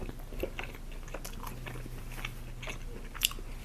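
Close-miked chewing: a person's mouth making soft, scattered wet clicks and smacks while eating, with one sharper click about three and a half seconds in.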